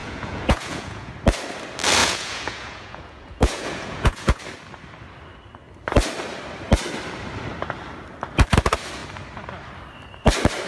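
Aerial fireworks bursting overhead: sharp bangs at uneven intervals, some in quick clusters of two or three, with a short rush of crackle about two seconds in.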